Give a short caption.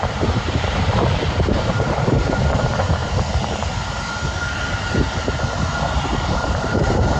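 Twin-engine Beechcraft propeller plane taxiing.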